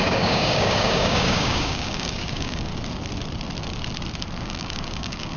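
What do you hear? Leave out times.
Pulsefire handheld flamethrower shooting a jet of burning fuel into a dry bush.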